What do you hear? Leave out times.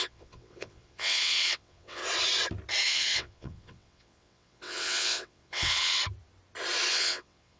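Barn owl chicks giving their rasping, hissing begging calls (the 'snoring' food call), over and over.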